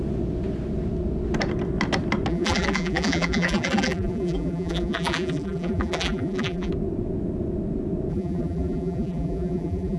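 A door lock being worked by hand: a quick run of sharp metallic clicks and rattles about one and a half seconds in, then a few single clicks. A steady low hum runs underneath.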